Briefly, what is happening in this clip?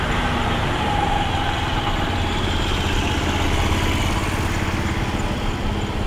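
Urban street traffic.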